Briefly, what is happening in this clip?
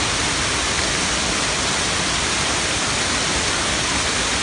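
Waterfall cascading over rock ledges: a loud, steady rushing hiss of falling water.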